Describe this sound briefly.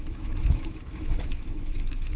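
Mountain bike rolling downhill over a rocky gravel trail: tyres crunching over loose stones and the bike rattling and knocking over the bumps, with a steady low rumble.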